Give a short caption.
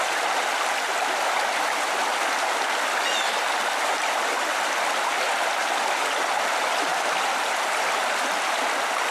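Steady, even rush of running water, unchanging throughout.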